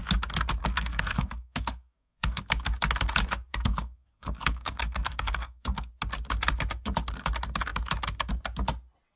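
Ballpoint pen writing on paper: a rapid run of small taps and scratches as each character is written, broken by a few short pauses between terms.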